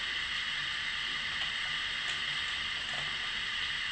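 Steady recording hiss with a few very faint light ticks.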